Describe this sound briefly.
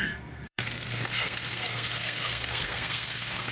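Eggs sizzling as they are scrambled in a coated frying pan, with a wooden spatula stirring and scraping the pan bottom in many small clicks.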